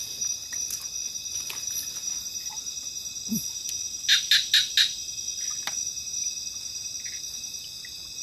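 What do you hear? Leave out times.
A steady, high-pitched chorus of crickets and other insects.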